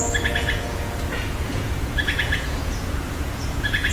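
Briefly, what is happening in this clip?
A bird calling outdoors.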